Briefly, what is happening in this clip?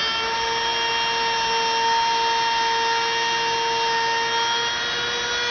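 Compact router with a flush-trim bit running at high speed, a steady high whine, trimming plywood sheeting flush with the frame.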